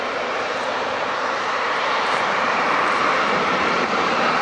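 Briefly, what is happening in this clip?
Airbus A350-900's Rolls-Royce Trent XWB turbofans running at low taxi thrust: a steady jet whine over a rushing hum.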